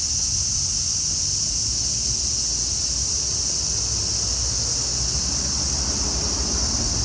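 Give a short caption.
Cicadas shrilling in a steady, unbroken chorus from the trees, with a low rumble underneath.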